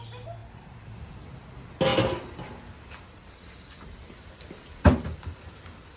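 Two knocks about three seconds apart, the second short and sharp.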